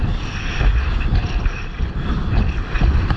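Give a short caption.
Wind buffeting the camera's microphone in a steady low rumble, over water splashing and swishing as a stand-up paddle strokes through the sea beside the board.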